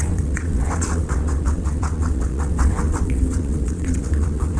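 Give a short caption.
Rabbit chewing chopped raw vegetables (carrot and lettuce).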